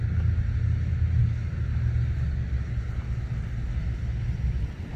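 Diesel engines of a consist of EMD road-switcher locomotives (a GP30, GP9s and a GP7) working under power, a steady low rumble.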